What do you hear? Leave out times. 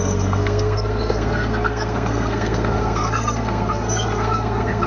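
Chieftain tank's Leyland L60 two-stroke multi-fuel engine running loud and steady as the tank drives and turns.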